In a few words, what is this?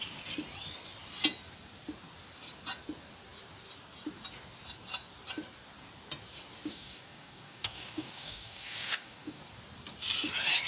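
whetstone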